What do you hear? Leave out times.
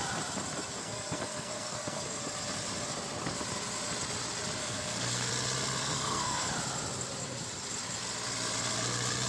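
Turbocharged diesel engine of a Belarus MTZ-82.1 tractor heard from inside the cab while driving.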